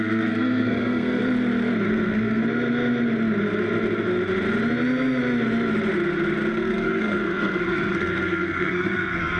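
Quadcopter's brushless motors and propellers heard from a camera on its frame: a steady buzzing whine, with a lower hum that rises and falls back in pitch twice, about two and a half and about five seconds in.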